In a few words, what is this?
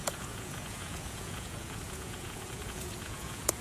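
clicks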